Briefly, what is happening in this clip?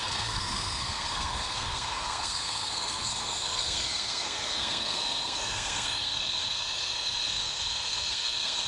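Brazing torch flame burning steadily with a loud hiss while copper refrigerant line joints are brazed on a replacement condenser coil. The tone of the hiss sweeps up and down a few times.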